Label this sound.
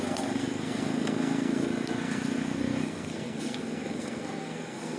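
vehicle engine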